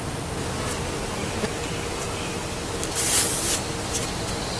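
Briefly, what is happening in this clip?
Steady outdoor background noise.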